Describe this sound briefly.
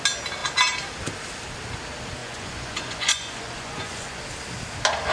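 Wrench and bolts clinking against the steel brackets of a snowplow mounting kit.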